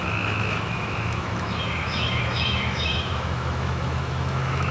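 Outdoor ambience: a steady high insect drone, with a short run of bird notes about one and a half seconds in, over a low steady hum.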